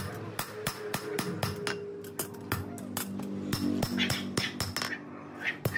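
Hand hammer striking steel, a run of sharp blows coming two or three a second with brief pauses, each with a short ring.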